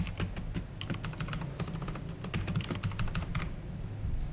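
Typing on a computer keyboard: a quick run of keystrokes that stops about three and a half seconds in.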